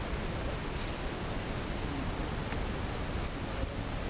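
Steady rushing noise of wind buffeting the microphone, with a few faint knocks.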